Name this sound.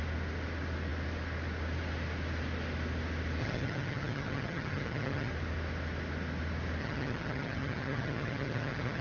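machine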